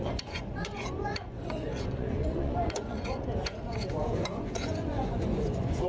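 Restaurant dining-room clatter: scattered short clinks and clicks of dishes and cutlery over a steady room murmur with faint background voices.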